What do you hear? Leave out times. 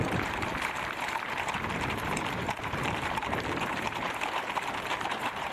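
Hooves of a mounted squadron clattering on asphalt as many horses pass close by, with a murmur of crowd voices underneath.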